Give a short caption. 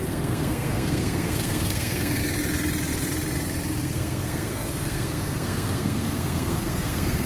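Road traffic going by: cars and motorcycles giving a steady, even hum of engines and tyres.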